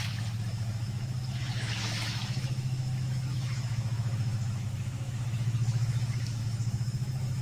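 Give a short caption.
Steady low drone of an engine running.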